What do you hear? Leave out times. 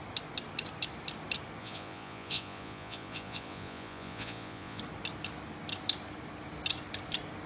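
Shed exoskeleton of a peacock mantis shrimp's claws being handled, giving many sharp, irregular clicks, some in quick clusters, as its jointed segments are flexed between the fingers. A steady low hum runs underneath.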